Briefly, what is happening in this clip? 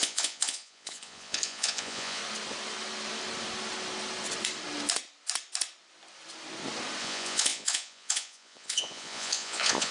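Wooden slats clacking and knocking against each other and the frame as they are set down and tapped into line, in quick clusters of sharp clicks with short pauses between, over a steady fan-like hum.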